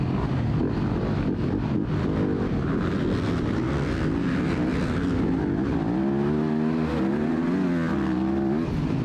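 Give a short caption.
Racing motorcycle engines running hard, their pitch rising and falling again and again as the bikes rev, accelerate and pass.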